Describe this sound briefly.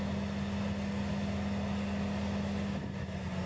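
New Holland combine harvester running steadily at work in wheat, a loud continuous engine and machinery hum.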